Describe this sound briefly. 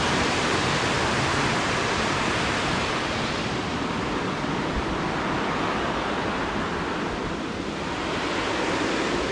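Steady rushing of water spilling over a small weir in a concrete irrigation canal.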